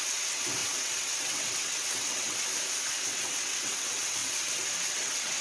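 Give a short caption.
Homemade vertical auger grain mixer running loaded with barley, driven through a belt by a 2.2 kW three-phase motor.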